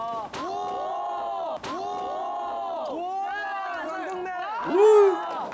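A group of young men cheering with repeated drawn-out shouts, with a few sharp thuds among them and one louder shout near the end.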